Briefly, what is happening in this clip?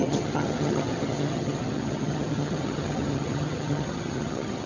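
Irregular knocks and clicks of hand work on a boat's steering wheel mount, over a steady rushing background noise.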